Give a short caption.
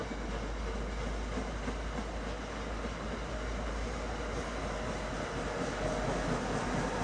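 NJ Transit train passing at speed.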